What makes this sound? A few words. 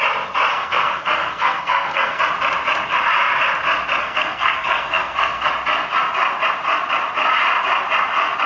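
model train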